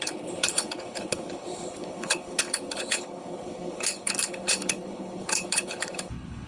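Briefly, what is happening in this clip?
Adjustable steel wrench clicking and clinking against a brass drain valve as it is turned tight into the compressor tank, in irregular sharp metallic taps.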